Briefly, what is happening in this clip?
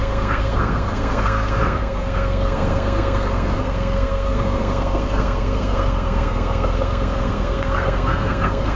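BMW R 1250 GS boxer-twin motorcycle being ridden, engine running steadily under wind rush on the microphone, with scattered knocks and rattles.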